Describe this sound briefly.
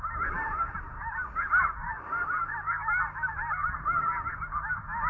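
A chorus of snow geese calling, many overlapping high honks at once.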